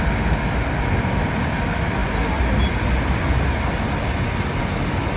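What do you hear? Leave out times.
Steady city street noise: road traffic with a continuous low rumble.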